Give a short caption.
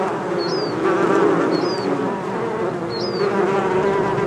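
Many bees buzzing around a massive hive.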